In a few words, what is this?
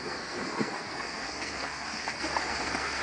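water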